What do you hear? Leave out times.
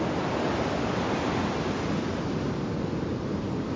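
Storm surf breaking and washing up over a pebble beach.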